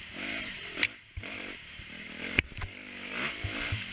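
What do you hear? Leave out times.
Dirt bike engine revving up and down as it is ridden over an off-road enduro course.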